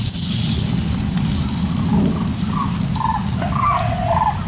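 A series of short bird calls, faint and repeated, starting about halfway through over a steady low rumble, with a brief hiss right at the start.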